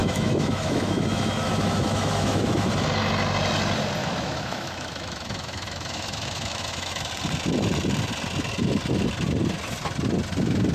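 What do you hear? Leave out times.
Farm tractor engine running steadily while it pulls a disc plough through dry, clodded soil, with irregular knocks and scraping from the discs.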